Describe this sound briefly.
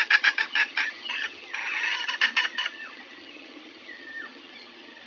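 Red junglefowl rooster crowing several times.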